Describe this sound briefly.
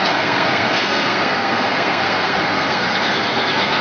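Diesel engine of a MAN tipper truck running steadily as the truck reverses slowly.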